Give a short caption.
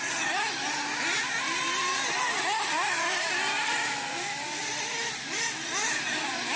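Radio-controlled race cars' motors whining up and down as they accelerate out of and brake into the turns of a clay oval. Several rising and falling whines overlap, one after another.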